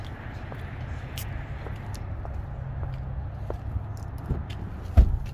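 Footsteps over a steady low outdoor rumble, then a single heavy thump about four and a half seconds in: an SUV door shutting.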